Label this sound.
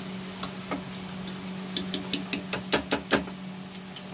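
strainer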